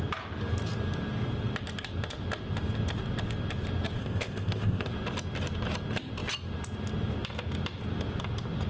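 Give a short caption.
Small Phillips screwdriver and hands working screws and parts out of a laptop's underside: rapid small clicks and scrapes throughout, over a steady hum with a faint high whine.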